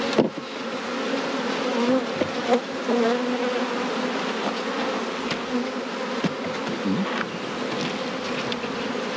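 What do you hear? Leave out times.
Honeybees buzzing in a steady hum over an open nucleus hive as its frames are worked.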